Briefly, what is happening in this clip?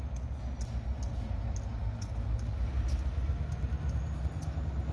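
Diesel-electric freight locomotives approaching and passing at slow speed: a loud, low engine drone that grows louder as the units draw near.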